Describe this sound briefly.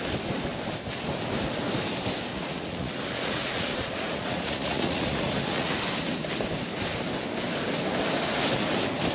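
Wind rushing over the microphone of a camera riding fast downhill, with the steady rush and scrape of snowboard edges carving over snow.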